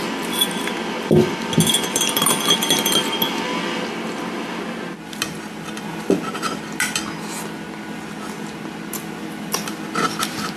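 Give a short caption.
Close-miked eating of mussels and crab by hand: scattered small clicks and clinks of shells and a plate.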